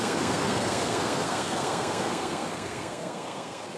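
Sea surf washing against the concrete breakwater blocks: a steady rush of water that swells about a second in and slowly eases off.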